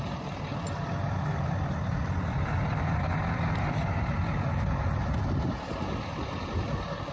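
Heavy-haul tractor unit's diesel engine running as the truck moves slowly, a low rumble that builds louder about two seconds in and drops off sharply near six seconds.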